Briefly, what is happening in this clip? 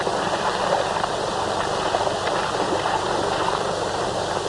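Water splashing and sloshing as a dog and a boy swim and scramble out of a lake onto rocks: a steady, even rush of water noise.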